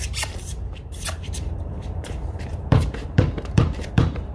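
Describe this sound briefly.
A basketball dribbled on concrete.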